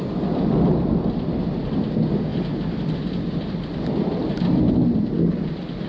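Thunder rumbling from a nearby thunderstorm, swelling about half a second in and again around four and a half seconds in, over steady heavy rain.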